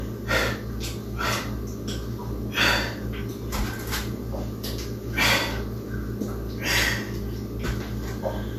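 A person breathing hard during exercise: short, forceful breaths about every one to two seconds, faint, over a steady low hum.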